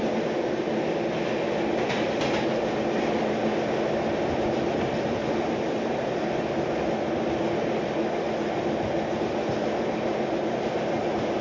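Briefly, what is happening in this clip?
Express passenger train running at speed, heard from an open coach doorway: a loud, steady rush and rumble of wheels on rails with a steady low hum underneath.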